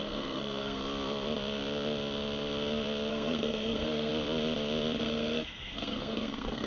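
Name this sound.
dirt bike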